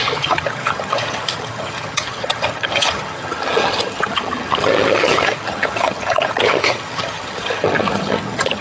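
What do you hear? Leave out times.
Brown bear eating a heap of green grapes: a string of wet chewing, smacking and crunching clicks.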